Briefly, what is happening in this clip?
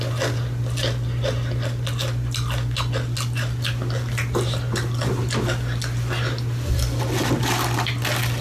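Crunchy hot chips being chewed: a continuous run of small crackling crunches, with a few louder bites.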